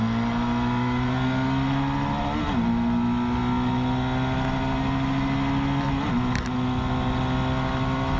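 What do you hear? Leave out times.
Motorcycle engine heard from the rider's seat at track pace, its revs climbing and falling repeatedly: several quick drops in pitch as it shifts up, and slower sinking falls as it slows for corners.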